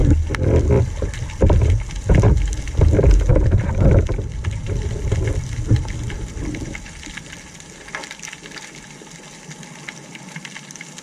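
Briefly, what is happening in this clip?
Muffled underwater noise heard through a camera housing: water rushing and swirling.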